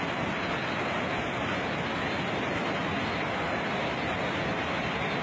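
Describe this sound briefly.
Fast-flowing floodwater rushing past in a loud, steady rush of noise that does not let up.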